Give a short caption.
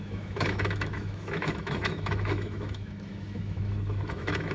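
Bafco mini train kiddie ride running with a steady low hum and bursts of clicking and rattling from its mechanism.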